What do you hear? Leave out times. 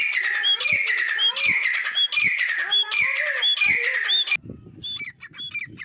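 Grey francolin calling.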